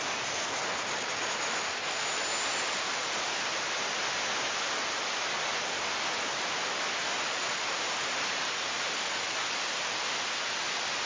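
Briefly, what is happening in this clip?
Tiernay TT10 gas turbine starting up on its first attempt.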